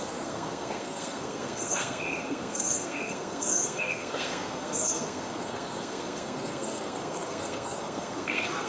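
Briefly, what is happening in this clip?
Small birds chirping over a steady low outdoor hiss.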